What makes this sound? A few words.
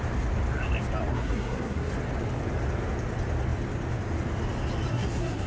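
decal film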